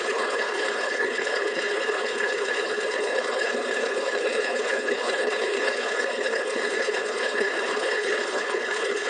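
Electric drive motor and gears of a 1/14 scale RC IVECO 4x4 dump truck running steadily: a continuous mechanical whine with a constant high tone.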